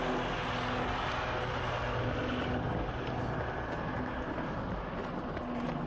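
Steady rushing wind and movement noise on the microphone of a camera carried by a runner.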